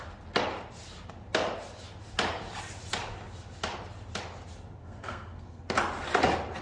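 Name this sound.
fiberglass roof sheet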